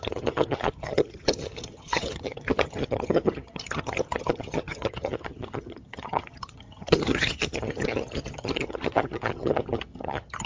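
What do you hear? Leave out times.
Close-miked eating sounds: noodles in thick dark sauce slurped, and bites of a large smoked sausage chewed, wet and crackly with a dense run of small clicks and smacks.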